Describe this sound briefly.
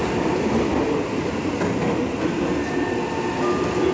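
Tokyo Metro Hibiya Line subway car heard from inside while running: a steady rumble of the train on the track.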